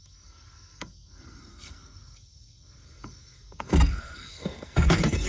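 Chainsaw parts being handled and shifted in a cardboard box: a few faint ticks, then a sudden loud knock about three and a half seconds in and scraping and clunking from about four and a half seconds in.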